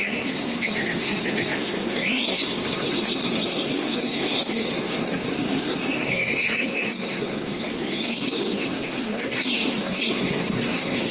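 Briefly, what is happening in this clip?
Songbirds singing: short, varied chirping phrases following one another almost without a break, over a faint steady hiss.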